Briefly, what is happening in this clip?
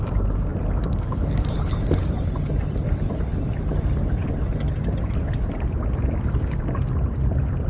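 Small fishing boat under way: a steady low hum of its motor, with water and wind noise.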